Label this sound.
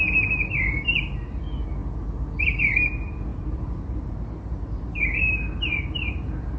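bird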